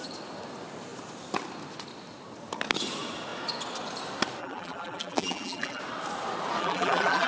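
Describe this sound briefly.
Tennis rally.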